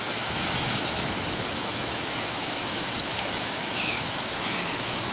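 Steady outdoor noise of wind and moving water, with no clear single event standing out.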